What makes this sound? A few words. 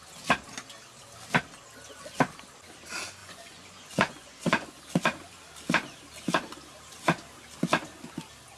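knocking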